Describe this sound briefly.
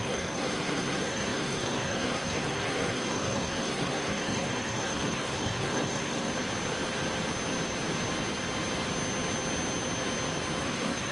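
Handmade turbojet engine, with a 135 mm compressor and titanium turbine wheel, running at a constant speed.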